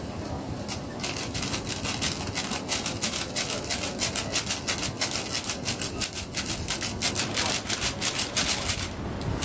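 Rapid crackling clicks, many a second, from the hot egg waffle iron. They thicken from about a second in and thin out near the end.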